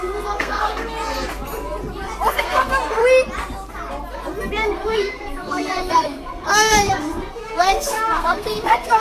Leforest, France - Cantine de L'école Jean Rostand
C'est l'heure de la cantine à l'école Jean Rostand (le préfabriqué n'existait pas encore sur google maps).
Enregistrement par les élèves de CM2 de l'école Jean Rostand.
It's lunch time at Jean Rostand school. Recording by the pupils of CM2 of Jean Rostand.